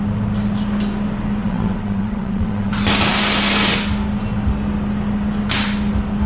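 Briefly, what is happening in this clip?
Electric arc welding tacking a steel grate step in place.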